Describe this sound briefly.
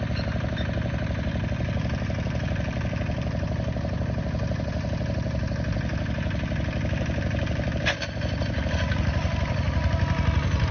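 Single-cylinder diesel engine of a Kubota RT140 two-wheel walking tractor running steadily under load while it pulls a plow through the soil.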